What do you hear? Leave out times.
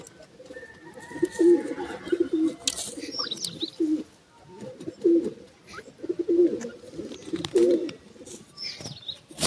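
Grey francolins dust-bathing in dry sand.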